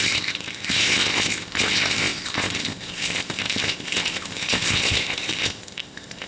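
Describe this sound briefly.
Close-up chewing of crunchy chips.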